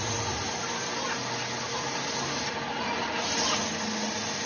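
Hand-held abrasive cloth rubbing against a steel hydraulic-cylinder part spinning on a lathe, a steady hissing scrape that swells briefly a few times: hand polishing of the freshly machined surface.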